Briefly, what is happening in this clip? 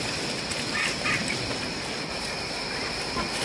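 Farmyard chickens calling faintly over a steady high-pitched drone.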